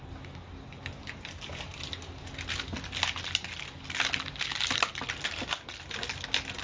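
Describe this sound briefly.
Charcoal briquettes clattering and a metal chimney starter knocking on the steel grate of a kettle grill while the grill is set up for lighting.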